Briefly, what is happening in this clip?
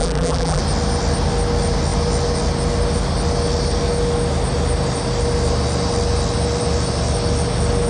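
Low, steady rumble of an EMD SD9 diesel locomotive's engine running, with a constant high insect trill over it.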